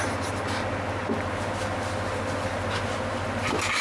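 A frying pan of tofu and green onion on a gas stove, giving a steady low hiss over a constant low hum. Near the end a utensil starts scraping and clattering against the pan.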